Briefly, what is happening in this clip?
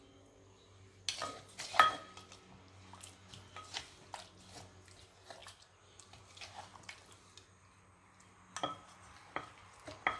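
Wooden pestle knocking and an orange plastic spoon scraping inside a clay som tam mortar as the chilli, lime and tamarind dressing is lightly pounded and stirred: irregular knocks and clatter with a few sharper strikes, and scraping between them.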